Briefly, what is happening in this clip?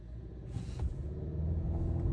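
2024 Hyundai Santa Fe's 2.5-litre turbocharged four-cylinder heard from inside the cabin, held at low revs with the car standing.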